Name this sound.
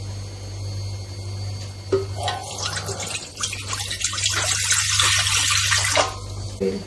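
pouring water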